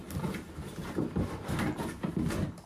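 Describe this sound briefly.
Cardboard box and packaging being handled, a string of short scrapes, slides and knocks as a toy car is worked out of its box.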